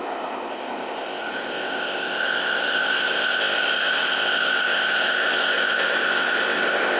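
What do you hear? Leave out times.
JR East E231-series electric train pulling away from the platform.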